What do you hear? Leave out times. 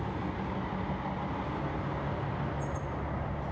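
Heavy trucks' engines running close by, a steady low hum under dense traffic noise.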